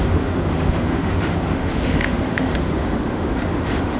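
Steady low background rumble with a few faint clicks and knocks.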